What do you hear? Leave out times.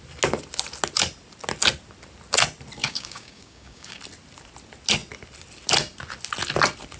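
Hands kneading and pressing glossy slime in a glass dish.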